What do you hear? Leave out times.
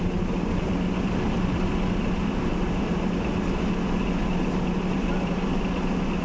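Steady hum and rushing noise from an RS-25 rocket engine test stand before ignition, with the engine not yet firing.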